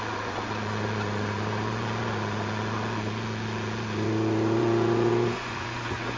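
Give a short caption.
Modified Mazda MX-5 NB 1.6 four-cylinder engine heard through its aftermarket sports exhaust, recorded at the rear of the car.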